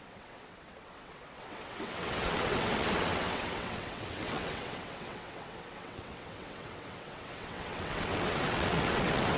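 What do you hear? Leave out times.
Ocean waves breaking and washing up a beach.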